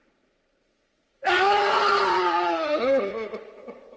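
A person's loud, drawn-out anguished cry, starting suddenly about one and a half seconds in, held for over a second, then a shorter rising-and-falling wail that trails off.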